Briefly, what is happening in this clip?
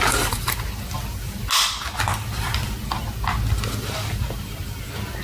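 Small handling noises of a paper test strip: rustles and light clicks as it is coloured with a marker and handled.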